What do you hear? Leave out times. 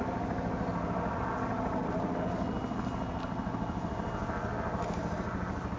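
A steady low engine drone, with a few faint sharp clicks over it.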